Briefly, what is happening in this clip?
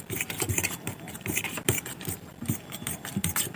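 Steel spoon scraping and clicking against a stainless steel bowl as it stirs a thick glue-and-cream mixture, in quick, irregular strokes.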